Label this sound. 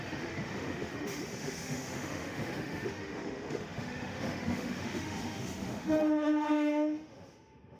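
train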